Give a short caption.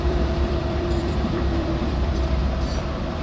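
Diesel engine of a tracked excavator running under load, its pitch rising and falling as the boom and bucket work, with scattered knocks of soil and broken asphalt.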